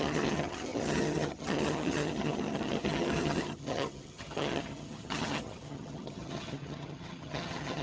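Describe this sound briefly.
Wind rushing over the camera microphone and the hiss and scrape of edges on snow during a fast run down a groomed ski slope, surging and rattling with each turn.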